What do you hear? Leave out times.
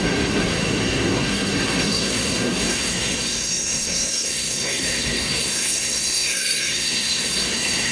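Cars of a manifest freight train rolling past.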